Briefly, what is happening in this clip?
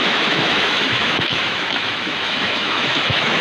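Sea waves washing onto a stony beach, swelling and easing, with wind on the microphone.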